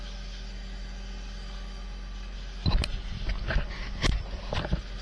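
Fishing boat's engine running steadily. About three seconds in, a run of loud knocks and bumps comes through, the loudest two about a second apart.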